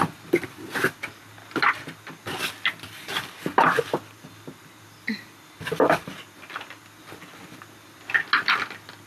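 Handling noise of unboxing: a clear plastic blister pack of paint bottles and the cardboard box's contents being picked up and moved, giving a series of short crinkles and clicks, loudest about three and a half and five and a half seconds in.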